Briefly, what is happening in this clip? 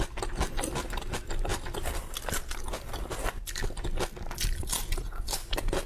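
Close-miked biting, crunching and chewing of chili-oil-soaked skewered food such as lotus root slices and vegetables. The crunches come thick and irregular throughout, with wet chewing between them.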